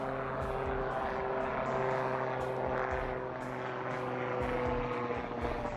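Aircraft passing over, a steady engine drone whose pitch sinks slightly as it goes. Wind buffets the microphone.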